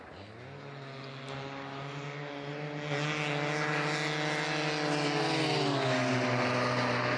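Racing snowmobiles at full throttle, their engine note growing steadily louder as they approach, then dropping in pitch as they pass close by about six seconds in.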